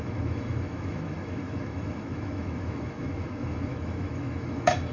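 Steady low background rumble with one sharp metal clink near the end, from a metal spoon scooping dumpling filling.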